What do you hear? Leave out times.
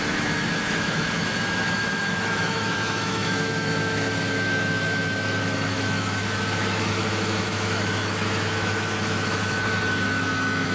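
Mi-2 helicopter's twin GTD-350 turboshaft engines running, heard from inside the cockpit.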